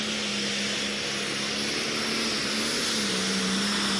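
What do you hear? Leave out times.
John Deere super stock pulling tractor's turbocharged diesel engine running under full load as it pulls the sled.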